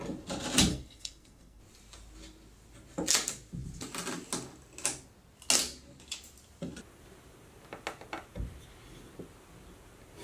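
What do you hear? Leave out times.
Hand work on thin wood veneer.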